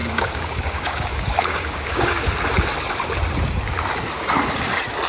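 Flowing water rushing steadily, with wind buffeting the microphone in a low rumble and a few small knocks and splashes.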